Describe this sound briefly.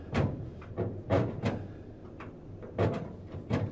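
A car's hood latch and hood edge being worked by hand to pop the hood: a series of about seven sharp clunks and clicks, spaced irregularly.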